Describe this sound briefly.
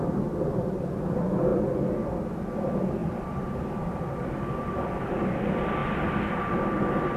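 Bombardier DHC-8-402 Q400 turboprop airliner's engines and propellers.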